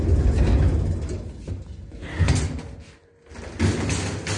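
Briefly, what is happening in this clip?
A metal wire shopping trolley rattling and clanking as it is pushed and handled, in several loud spells with a sharp knock in between.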